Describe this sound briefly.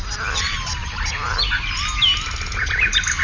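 Birds calling and singing.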